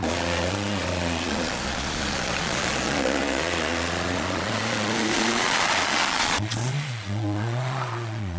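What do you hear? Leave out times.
Modified car engines revving hard as the cars pull away.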